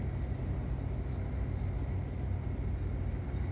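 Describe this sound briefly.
Wind rumbling steadily on the microphone, with a faint steady high whine running underneath.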